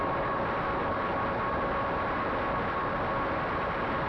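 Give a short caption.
Electric motor and propeller of a Finwing Traveler RC plane in steady cruise, heard through its onboard camera: a steady whine with a few even tones over a loud rush of air.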